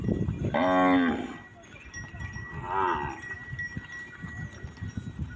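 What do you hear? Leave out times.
Zebu cattle lowing as the herd walks.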